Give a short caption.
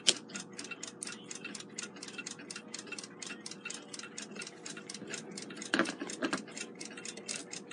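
A mechanical clock ticking quickly and evenly.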